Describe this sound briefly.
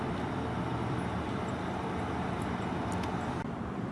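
Electric heritage streetcar running with a steady low hum under an even rush of vehicle noise.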